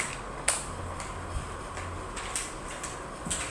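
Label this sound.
toy gun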